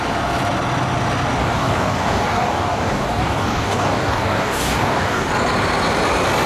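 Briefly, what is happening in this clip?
2017 Ferrara Ultra fire engine's diesel engine running as the truck pulls out of the firehouse and drives off.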